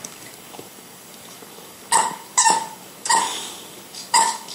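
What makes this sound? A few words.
squeaky toy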